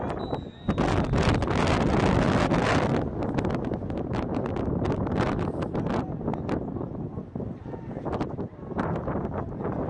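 Wind buffeting the microphone, heaviest about a second to three seconds in, over indistinct voices from the crowd.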